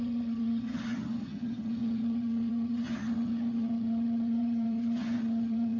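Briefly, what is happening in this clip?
A live band's distorted, amplified guitar drone holds one low note loudly and steadily.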